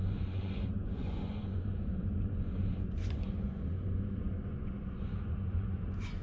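Bow-mounted electric trolling motor humming steadily under a bass boat, with soft breaths close to the microphone and two sharp clicks, about three seconds in and again near the end.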